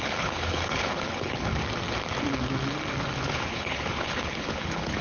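Rain falling on an umbrella held overhead: a steady hiss of rain with many sharp ticks of single drops striking the canopy.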